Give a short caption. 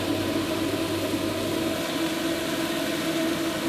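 A giant ground-beef patty sizzling on a hot flat-top griddle, over a steady machine hum.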